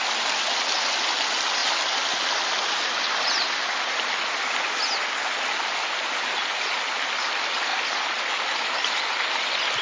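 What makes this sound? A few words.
stream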